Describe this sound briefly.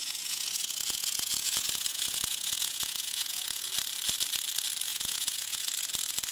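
MIG welding arc running along the seam of a steel light pole, a dense crackling sizzle of spatter.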